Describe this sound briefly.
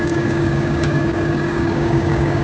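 A steady mechanical hum holding one low tone and one higher tone, over a faint sizzle of shallots, garlic and chillies frying in a wok.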